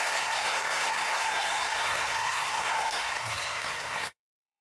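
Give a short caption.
Audience applauding, slowly dying down.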